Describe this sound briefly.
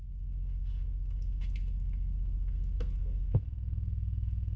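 Loudspeaker playing a steady, loud, low-pitched hum, the kind of low test tone used to shake a water hose so the falling stream seems to freeze or bend on camera.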